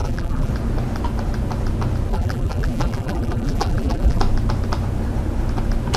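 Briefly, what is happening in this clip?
Computer keyboard and mouse clicking in irregular, scattered taps, a few of them louder.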